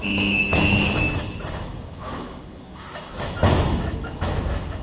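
Boxing gloves landing punches in sparring: scattered thuds, the loudest about three and a half seconds in. Near the start a steady high-pitched beep sounds for about a second and a half.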